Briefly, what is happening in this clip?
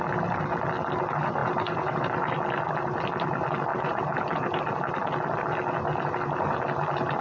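Soy sauce and calamansi braising liquid boiling in a pan of pork chops, pork liver and onion rings: a steady, dense crackle of small popping bubbles.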